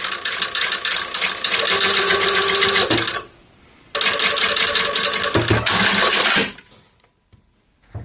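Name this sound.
sewing machine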